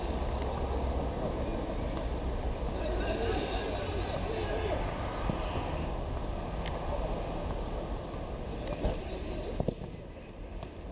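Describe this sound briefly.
Steady wind rumble on the microphone with faint, indistinct voices under it, and a few sharp knocks.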